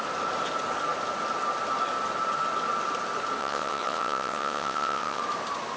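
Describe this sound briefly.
The lift-hill drive of a Mack water coaster running with a steady whine.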